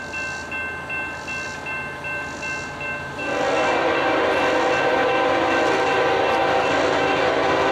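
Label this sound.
train horn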